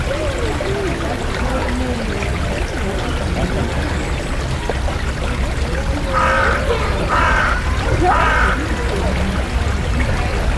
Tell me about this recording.
Dans le Jardin des plantes, rare chant de fauvette en septembre.